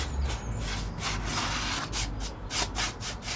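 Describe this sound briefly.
Paintbrush bristles stroking a sealer coat onto a paper-covered model aircraft wing.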